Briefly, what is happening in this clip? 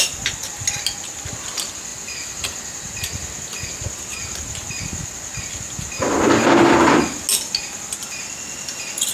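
Metal hand tools clinking against the clutch parts of a Honda CM125T motorcycle engine.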